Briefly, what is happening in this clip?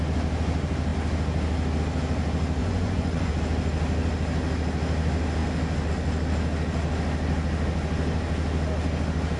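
Large band sawmill running steadily, its blade sawing a wide slab off a log on the carriage, over a strong low motor hum.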